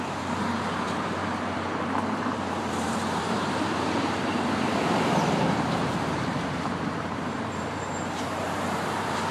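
Street traffic noise, swelling as a vehicle passes and loudest about five seconds in, over a steady low hum.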